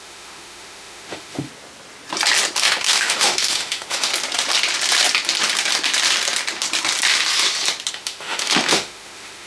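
Clear plastic bag crinkling as hands pull the paper manuals and leaflets out of it: a dense run of crackles lasting about six seconds, ending with one last sharp crinkle.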